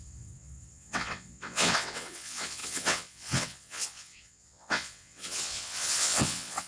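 Dry oil palm fronds rustling and cracking, with a run of sharp snaps and knocks and a longer rustle in the second half.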